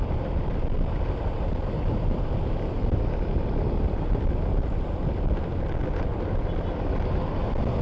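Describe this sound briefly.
Heavy wind buffeting on the camera microphone of a moving motorcycle, over a steady engine and road rumble from the surrounding motorbike traffic.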